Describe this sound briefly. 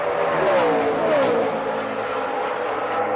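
NASCAR stock cars' V8 engines running at high revs on the track, a steady drone with two cars passing.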